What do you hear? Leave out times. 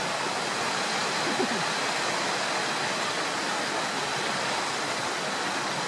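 Steady, even rush of water from a waterfall pouring down a rock face.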